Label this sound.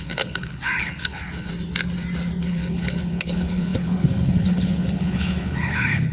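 crow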